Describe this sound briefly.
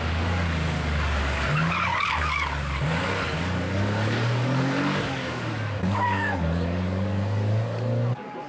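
Rally cars' engines revving hard and rising in pitch, dropping back at each gear change and under braking, over several passes.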